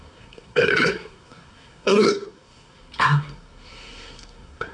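Three loud burps, one after another about a second apart, the second the loudest, brought up by drinking fizzy Schweppes.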